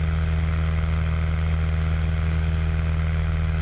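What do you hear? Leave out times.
Cessna 182 single-engine propeller plane in level cruise, its piston engine and propeller giving a steady, unchanging drone with a deep hum underneath.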